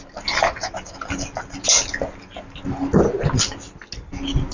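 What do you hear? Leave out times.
Close-miked eating sounds.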